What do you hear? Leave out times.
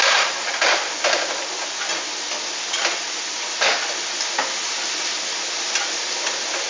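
Diced onions sizzling in schmaltz (chicken fat) in a nonstick skillet, stirred with a spatula.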